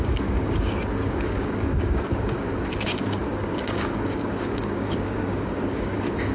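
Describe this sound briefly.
Scattered small clicks and rustles of hands taking a slice of pizza from its cardboard box, over a steady low hum.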